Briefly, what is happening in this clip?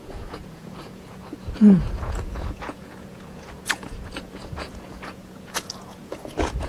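Close-miked chewing of a mouthful of stir-fried instant noodles (Indomie Mi Goreng).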